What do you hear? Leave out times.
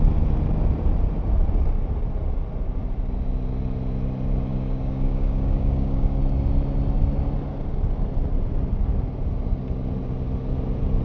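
Yamaha Tracer 9 GT's three-cylinder engine pulling on the open road, heard from the bike with low wind rumble underneath.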